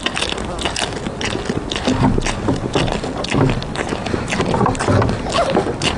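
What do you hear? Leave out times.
Goat bleating close to the microphone.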